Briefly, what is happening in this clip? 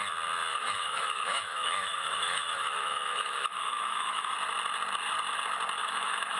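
Motocross dirt bike engines racing, revving up and dropping back in pitch over and over.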